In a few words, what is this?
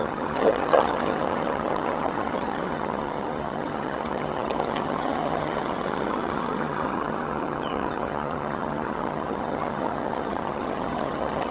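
ocean waves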